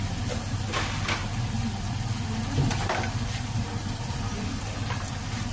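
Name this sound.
frying food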